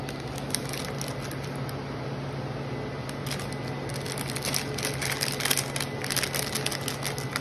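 Metal spoon clicking and scraping in a paper cup of soft ice cream, with crackly handling noises that grow busier about halfway through, over a steady low hum.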